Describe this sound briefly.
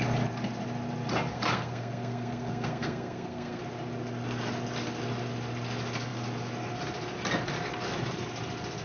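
Garage door opener motor running as the garage door rises, a steady hum with knocks and rattles from the door.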